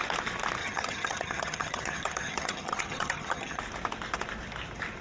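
Audience applauding: many separate hand claps that thin out and die away about three and a half to four and a half seconds in.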